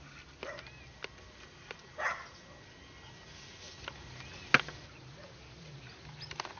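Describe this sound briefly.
Crimson-crested woodpecker striking the bark as it feeds on ants.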